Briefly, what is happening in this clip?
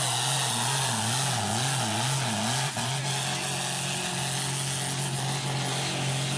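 Ford tractor's diesel engine running flat out under heavy load as it drags a tractor-pull weight sled.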